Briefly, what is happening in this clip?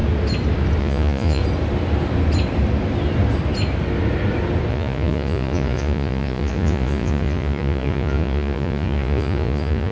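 CSX freight train rolling through a grade crossing, with a steady low rumble of its cars.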